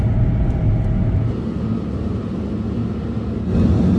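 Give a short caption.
Steady low rumble of road and engine noise inside a car travelling on an expressway.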